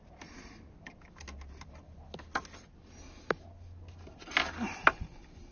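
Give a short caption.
Open-end steel wrench clicking and clinking against the new oil pressure sensor and the metal around it as the sensor is tightened, in short irregular strokes.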